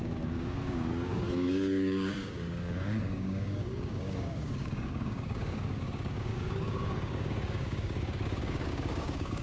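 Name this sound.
dirt bike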